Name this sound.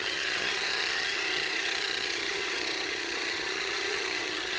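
hair clippers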